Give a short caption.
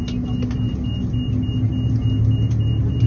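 Rolls-Royce Trent 700 turbofan engine of an Airbus A330-200 starting up, heard inside the cabin. A low hum grows steadily louder and rises a little in pitch as the engine spools up.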